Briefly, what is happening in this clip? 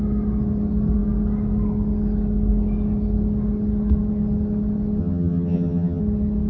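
A steady mechanical hum over a low rumble.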